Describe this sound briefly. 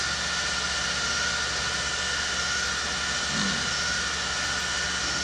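Steady background room noise: an even hiss with a low hum and a faint steady high whine.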